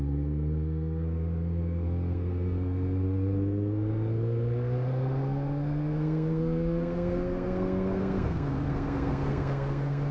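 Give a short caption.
Kawasaki ZX-14R's inline-four engine pulling away from a stop.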